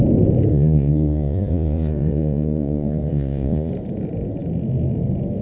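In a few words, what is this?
rumble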